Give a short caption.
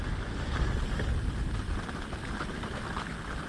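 Mountain bike tyres rolling over a trail covered in fallen leaves: a steady rustling noise over a low rumble, with a few short clicks.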